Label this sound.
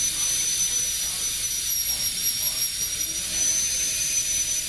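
rotary tool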